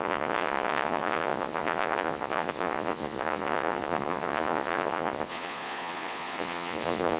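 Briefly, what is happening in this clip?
Strong wind buffeting the microphone, over waves breaking on a rocky shore. The noise swells and drops in gusts, and changes abruptly a few times.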